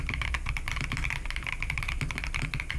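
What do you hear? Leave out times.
Fast typing on a Bauer Lite mechanical keyboard: a dense, even clatter of keystrokes.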